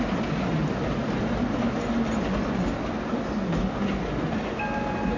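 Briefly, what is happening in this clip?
Narrow-gauge forest railway train running: a steady rumble and rattle of the locomotive-hauled cars on the 762 mm track.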